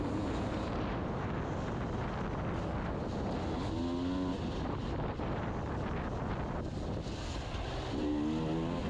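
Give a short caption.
Enduro dirt bike engine running hard on a dirt trail.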